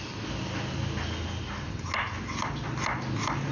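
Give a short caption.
Chef's knife chopping garlic cloves on a wooden cutting board.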